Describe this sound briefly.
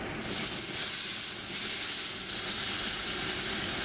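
A thin slice of A5 wagyu sirloin sizzling on a hot yakiniku grill grate.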